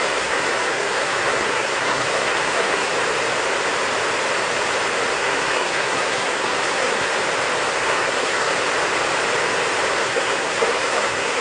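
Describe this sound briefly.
Steady rushing of water pouring over a concrete dam spillway into the pool below.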